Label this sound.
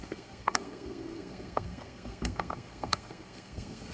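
clicks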